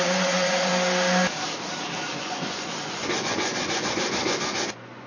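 Electric random orbit sander on walnut: a steady motor hum, which stops about a second in. A rougher, scratchy sanding rub with quick, even strokes follows, and cuts off abruptly about four and a half seconds in.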